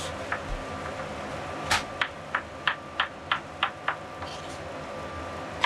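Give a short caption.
Chef's knife chopping carrots on a cutting board.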